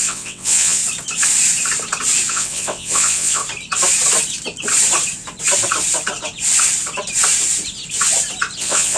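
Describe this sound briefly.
Chickens clucking and chicks peeping in a coop.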